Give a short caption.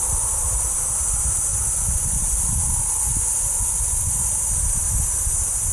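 Chorus of cicadas (chicharras) in a mangrove forest: a steady, high-pitched buzz that never pauses, with a low rumble underneath.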